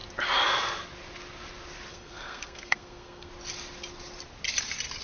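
A short, loud breathy puff about half a second in. Later come a single click and rough crackling and scraping as tongs shift burning charcoal under a wire grill basket.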